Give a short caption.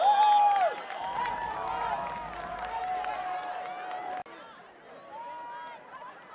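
A crowd shouting and cheering, with many high voices calling out over one another.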